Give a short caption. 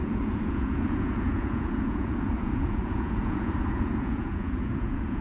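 Steady low rumble of road traffic.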